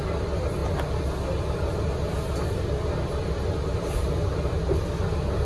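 Steady low rumble of a 2017 Gillig BRT transit bus heard from inside the cabin: engine and road noise as the bus moves off.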